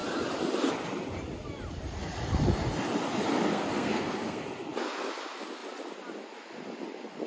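Small waves washing up and breaking on a sandy shore, with wind rumbling on the microphone, strongest through the middle.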